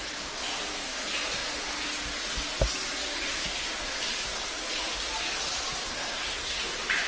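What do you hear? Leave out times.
Indistinct voices talking during the first part, over a steady hiss that goes on throughout, with a few faint clicks.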